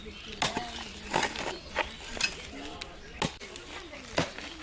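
Digging hoe chopping into hard, dry earth: four sharp blows, one every second or so, with lighter knocks between as soil clods break loose.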